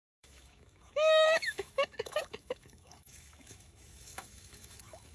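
Ducks quacking: one loud quack about a second in, then a quick run of shorter quacks, followed by a few faint clicks.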